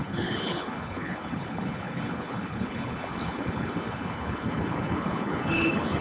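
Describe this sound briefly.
Busy road traffic heard from above: a steady rush of passing cars, buses and trucks.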